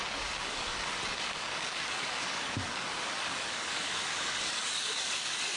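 Steady rushing of a flood-swollen river in heavy rain, a hiss that grows louder over the last second or so. One short low thump about three seconds in.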